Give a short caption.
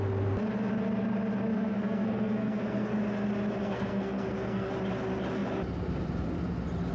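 Fishing trawler's diesel engine running steadily under way with the trawl net out astern, a constant hum over the wash of the water, its pitch stepping abruptly a few times.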